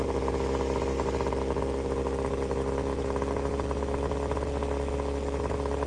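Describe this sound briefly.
1972 Evinrude Norseman two-stroke outboard motor running out of the water with its cover off, while its carburetor is being tuned.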